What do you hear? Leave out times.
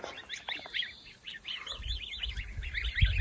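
Domestic goose and its goslings calling in scattered bursts of short high calls.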